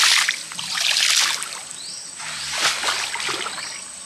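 Pond water splashing and sloshing as people wade through it dragging a fishing net, in three surges about a second and a half apart.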